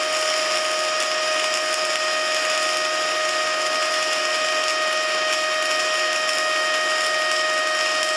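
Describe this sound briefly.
Stick welding with a 3/32-inch electrode on an inverter welder set at about 50–55 amps.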